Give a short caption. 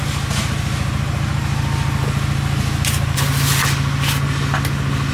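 Hand hoe scraping and chopping into soil and dry leaf litter: scattered short scrapes and light strikes.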